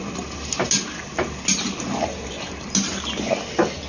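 A metal spatula stirring chicken pieces in a large aluminium cooking pot. It scrapes and clinks against the pot at irregular moments, about half a dozen times.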